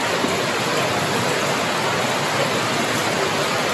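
Heavy hail and rain falling, a dense, steady hiss of countless small impacts with no break.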